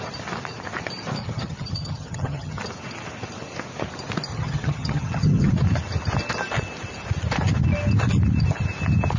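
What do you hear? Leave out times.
Donkey hooves shuffling and stepping on dry, stony ground, with scattered sharp knocks.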